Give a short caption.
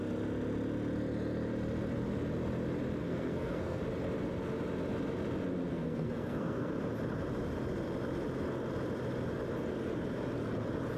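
Motorcycle engine running steadily while riding along, with road noise.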